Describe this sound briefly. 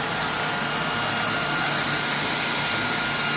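Portable band sawmill's engine running steadily: a constant low hum with a hiss and a faint steady high whine.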